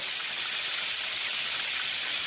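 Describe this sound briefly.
Pieces of snakehead fish deep-frying in a pan of hot oil, a steady sizzle with no let-up.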